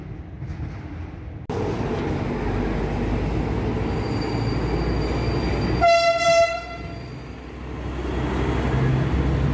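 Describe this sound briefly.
Railway coaches rolling slowly past with clatter of wheels over rail joints.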